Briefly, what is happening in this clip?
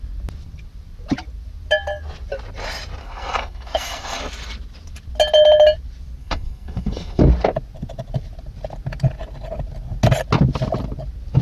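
A metal part being handled and scraped, with scattered clanks, knocks and a few brief metallic rings.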